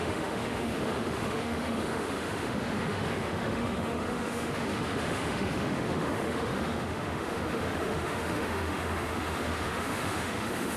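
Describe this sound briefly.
Tank cars of a freight oil train rolling past close by: a loud, steady rumble of steel wheels on the rails.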